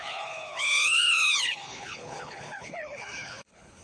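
Riders on a crowded fairground ride screaming and shouting over one another, with one loud, long, high scream about a second in. The sound cuts off suddenly near the end.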